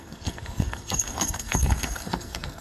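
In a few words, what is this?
horse hooves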